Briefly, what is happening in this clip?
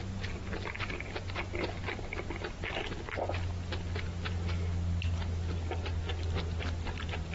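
Close-miked chewing of sukiyaki beef and vegetables: soft wet mouth sounds and many small clicks.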